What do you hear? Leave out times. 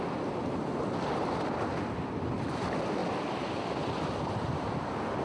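Ocean surf washing onto a beach.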